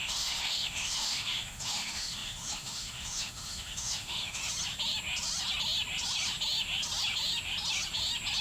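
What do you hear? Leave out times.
Bush quail calling.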